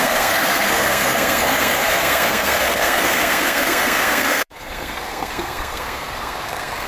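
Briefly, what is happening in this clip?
Steady rush of the Bzyb river's water flowing along its channel.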